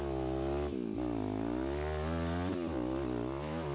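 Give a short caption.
Yamaha motocross bike's engine heard close up from the rider, revving up and down over and over as the throttle is opened and closed and gears change, with brief drops in revs now and then.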